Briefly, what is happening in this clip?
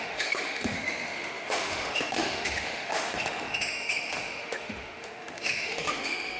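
Badminton doubles rally.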